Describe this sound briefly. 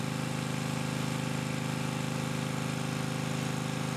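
A pump running steadily, pushing liquid through the flow meters during a calibration run. It makes an even, unchanging drone with a low hum and a few fixed higher tones.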